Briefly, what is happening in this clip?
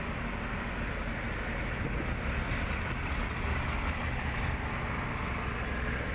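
Steady drone of ship engines and machinery: a low hum under a constant rushing noise, unchanging throughout.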